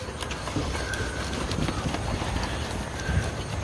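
A towel rubbing over a wet St. Bernard puppy's fur, a steady soft rustle with a few light clicks.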